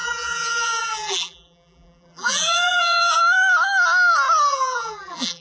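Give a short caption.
A cat yowling in three long drawn-out calls.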